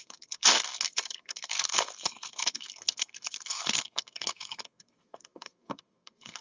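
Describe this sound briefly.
Football trading cards being handled as a pack is opened: the wrapper crinkles and the cards are slid and shuffled against each other, a run of crackles and clicks.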